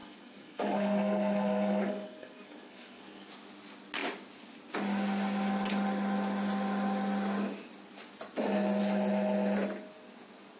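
Conveyor belt motor of a QMAX NF-1 garment needle detector humming steadily, starting and stopping several times: longer runs alternate with shorter, louder runs of a different pitch. A single sharp click comes near the middle.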